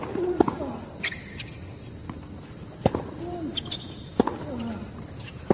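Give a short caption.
Tennis rally on a hard court.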